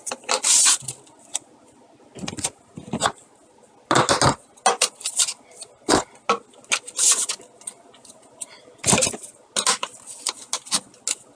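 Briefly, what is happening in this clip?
White 3/4 inch PVC pipe lengths being pushed into tees and elbows and handled by hand during a dry fit: irregular plastic clicks, knocks and scraping.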